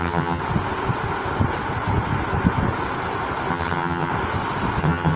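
Steady background noise with no speech: a low, unsteady rumble under a lighter hiss.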